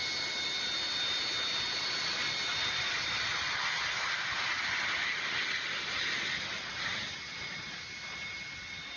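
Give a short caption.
Jet airliner engines running with a steady high-pitched whine over a rushing roar.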